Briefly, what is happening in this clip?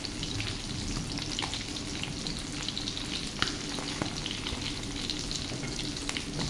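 Small whole fish shallow-frying in oil in a nonstick pan: a steady sizzle with oil popping and spitting. A fork scrapes and taps against the pan now and then as the fish are turned.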